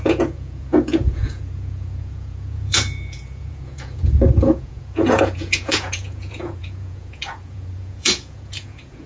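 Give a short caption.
Irregular sharp clicks of industrial push buttons being pressed and released and of an 11-pin relay switching while a latching (holding) circuit is tested, over a faint low hum.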